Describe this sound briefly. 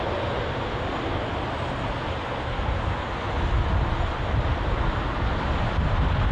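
Steady road traffic noise from a busy city road, with a strong, uneven low rumble.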